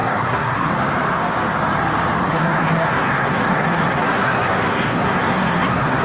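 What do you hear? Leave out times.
International DT466 turbo-diesel of a 2006 IC CE school bus heard from inside the cabin, pulling under load with road noise.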